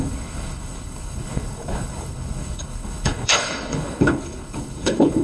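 A plastic miter box knocks once on the shelf of a metal tool cart. Later, the cart's steel drawer is opened with several sharp clanks and rattles as the saws inside are handled.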